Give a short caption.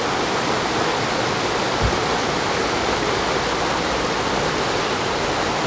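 Clear, shallow river rushing steadily over boulders and small rapids.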